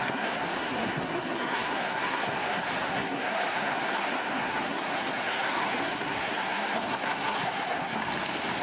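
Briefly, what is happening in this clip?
Shantui DH17 crawler bulldozer working under load as it pushes rock and soil: loud steady diesel running with the steel tracks clanking and a faint squeal.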